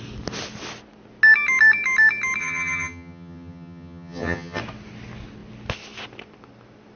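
Pixhawk flight controller's piezo buzzer playing its power-up tune, a quick run of stepped beeps that grows faster toward its end, lasting about a second and a half: the controller is booting on the alternate power supply. Wire and connector handling makes brief clicks and rustles before and after it.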